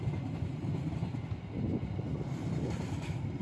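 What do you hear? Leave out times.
Passenger coaches of a departing train rolling past at low speed, a steady rumble with the wheels clattering over the rail joints.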